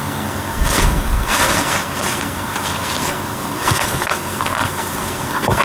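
Two cats wrestling on a foam floor mat among cloth bags: scuffling and rustling in short bursts, with a few sharp clicks near the end.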